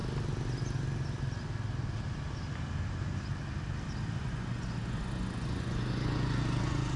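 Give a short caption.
Motor scooters passing on a wet road, their engines and tyres swelling and fading several times, over a steady low rumble.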